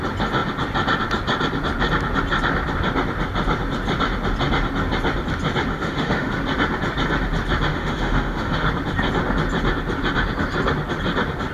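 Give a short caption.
Steam-hauled passenger train on the move behind a GWR 5700 class pannier tank, heard from an open carriage window: a steady rumble and rattle of the coaches on the track, with the locomotive working up a gradient.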